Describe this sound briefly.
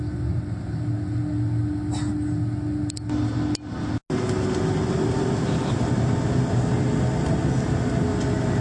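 Airliner noise heard inside the cabin.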